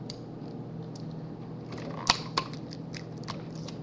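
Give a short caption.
Hands handling small craft materials on a desk: scattered light clicks and crackles.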